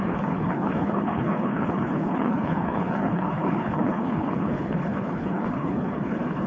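Fresh Breeze Monster paramotor's two-stroke engine and propeller running steadily in cruise flight, a constant drone.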